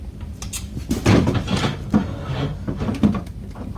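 Scattered light clicks and knocks with rustling, the loudest a noisy knock just after a second in, from a door or cupboard being handled in a small room.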